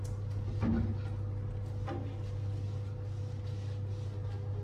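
The glass front panel of a kitchen range hood being lifted and handled: a sharp clunk about a second in and a lighter knock around two seconds, over a steady low hum.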